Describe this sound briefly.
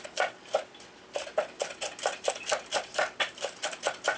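A kitchen knife chopping on a cutting board.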